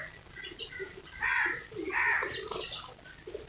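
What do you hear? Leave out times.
House sparrows chirping faintly in short, scattered calls.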